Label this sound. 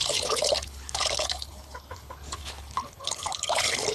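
rooster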